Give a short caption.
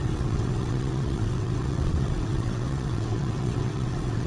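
Steady low background hum.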